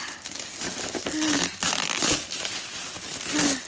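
Plastic wrap crinkling and tearing in irregular bursts as it is pulled off a package.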